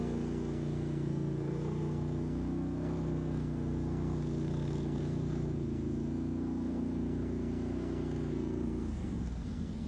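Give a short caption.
Can-Am Outlander XMR 1000 ATV's V-twin engine with an aftermarket Big Gun exhaust, heard from its own handlebars.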